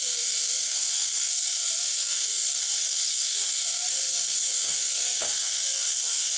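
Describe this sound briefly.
Diced bacon and onion sizzling steadily as they fry in their own rendered fat in a stainless steel saucepan, with a few light clicks now and then.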